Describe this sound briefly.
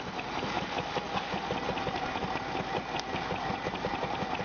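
Miniature steam engine running, with rapid regular exhaust beats over a steady hiss of steam.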